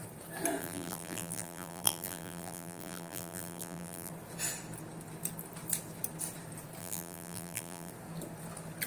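Metal fork clicking and scraping against a salad bowl in scattered light strikes, over a steady low hum.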